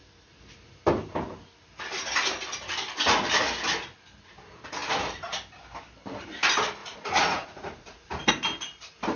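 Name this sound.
dishes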